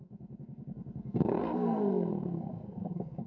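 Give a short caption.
Honda CB500F's 471 cc parallel-twin engine running through a Lextek MP4 aftermarket silencer, revved with the bike standing still.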